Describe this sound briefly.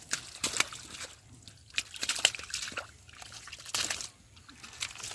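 Irregular splashing and sloshing of shallow muddy water as bare hands grab at catfish thrashing in it.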